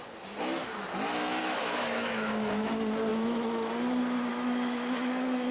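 Classic rally car passing close at speed on a snow stage. Its engine note dips about half a second in, then climbs and is held steady at high revs. A loud hiss of tyres throwing up snow runs under it. Spectators afterwards take the car for a Fiat 124 Abarth.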